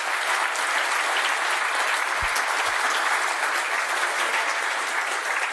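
Audience applauding steadily, a dense sound of many hands clapping, with two dull thumps about two and two and a half seconds in.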